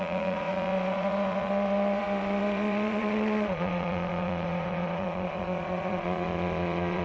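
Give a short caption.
Formula 4 race car engine at speed, heard on board.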